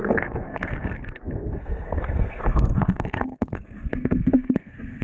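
Muffled underwater sound of swimmers churning the pool water, with bubbling and many dull knocks and sloshes, heard through a camera held under the surface. Clearer open-air sound returns right at the end as the camera comes up out of the water.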